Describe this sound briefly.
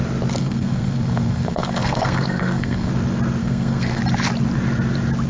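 A steady low hum with a few sharp clicks and light knocks from handling a trout in a landing net with a fish grip.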